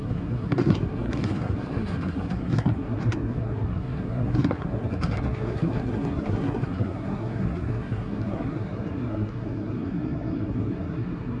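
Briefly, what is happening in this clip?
Automatic car wash heard from inside the car: a steady low rumble of the wash equipment and water spray, with frequent spatters and slaps of water and cloth strips against the glass and body.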